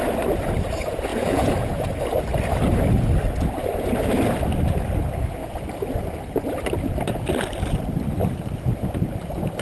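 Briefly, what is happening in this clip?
River water rushing and slapping against the tubes of an inflatable pontoon boat as it is rowed downstream, with wind buffeting the microphone. A few sharp knocks, likely the oars working, stand out.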